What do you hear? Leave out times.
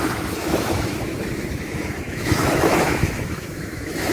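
Small waves breaking and washing up onto a sandy shore.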